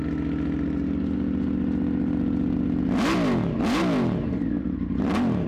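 Triumph Tiger 900's three-cylinder engine idling with its muffler removed, only the catalytic converter and resonator left in the exhaust. In the second half the throttle is blipped three times, the pitch rising and falling with each rev.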